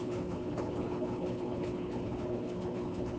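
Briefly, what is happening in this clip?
A steady low hum made of several fixed tones that do not change in pitch or level, with faint scattered ticks and clicks over it.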